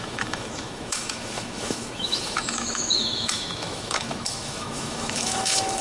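A few sharp metallic clicks as a Browning BAR 4X semi-automatic rifle is loaded, its detachable magazine snapped into place and the action handled, with birds chirping around.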